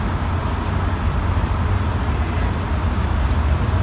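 Steady low rumble of distant road traffic, with two faint short high chirps about a second and a half and two seconds in.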